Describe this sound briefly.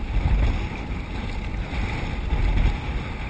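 Kayak paddling on choppy water: paddle strokes splashing and water lapping at the hull, with wind buffeting the microphone as a steady low rumble. The splashing hiss swells and eases a few times.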